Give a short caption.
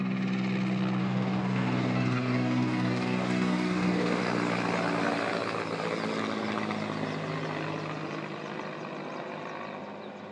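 Mi-8 twin-turbine transport helicopter climbing out after takeoff and flying overhead.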